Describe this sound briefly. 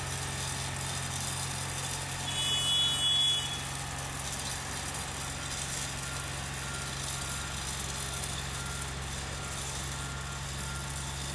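Diesel engine of a Haulotte H21TX 4x4 boom lift running steadily as the machine drives.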